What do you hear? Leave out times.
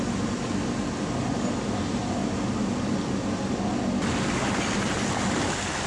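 Tiered stone garden fountain running into a pond.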